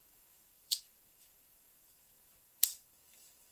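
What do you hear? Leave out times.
Blades of a vintage Solingen pocket knife snapping shut against the backspring.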